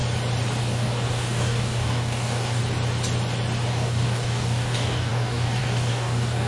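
Steady low hum and rushing air of a Korean barbecue table's overhead grill exhaust fan drawing through its duct.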